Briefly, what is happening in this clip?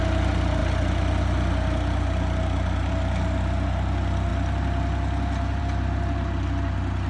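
Farm tractor engine working under load while pulling a tined cultivator through dry soil.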